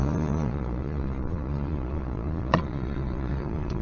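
Steady low road and engine rumble heard inside a moving car's cabin, with a single sharp click about two-thirds of the way through.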